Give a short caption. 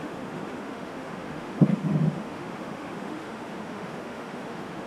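Steady rushing of river rapids.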